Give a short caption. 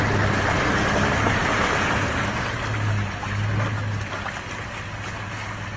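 Toyota FJ Cruiser's 4.0-litre V6 running at low revs through a creek crossing.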